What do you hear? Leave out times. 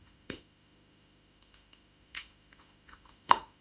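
Small plastic caps and lids popping off and clicking on miniature toy containers: about six sharp clicks and pops.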